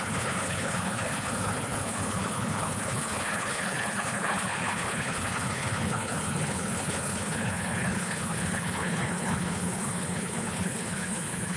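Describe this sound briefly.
WD102 rice combine harvester running under load as it cuts and threshes rice: a loud, steady engine and threshing drone whose pitch slowly rises and falls.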